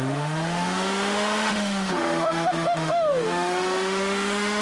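The Polaris Slingshot's GM 2.4-litre Ecotec four-cylinder engine accelerating hard through the five-speed manual. It climbs in pitch, drops with an upshift about two seconds in, then climbs steadily again in the next gear.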